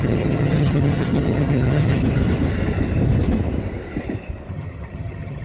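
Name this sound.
passenger train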